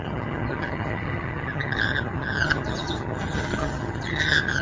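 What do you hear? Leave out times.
Rainbow lorikeets calling in short, shrill screeches, scattered irregularly throughout, over a steady low rumble.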